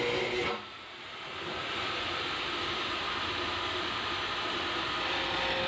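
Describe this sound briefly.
Electric angle grinder cutting into a blue plastic barrel, its disc running steadily under load.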